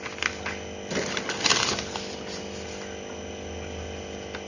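Paper and cardboard rustling as a printed card is pulled out of a cardboard shipping box, in a few short handling noises during the first two seconds; after that only a steady low hum.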